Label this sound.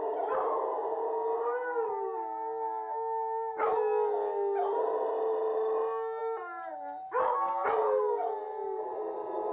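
dog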